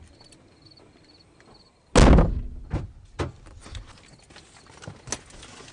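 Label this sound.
car door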